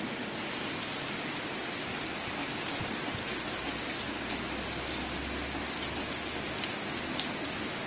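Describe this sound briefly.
Steady heavy rain falling on a yard, a continuous even hiss.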